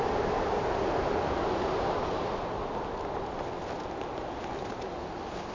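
Steady blizzard wind, a dense rushing noise that eases a little about halfway through.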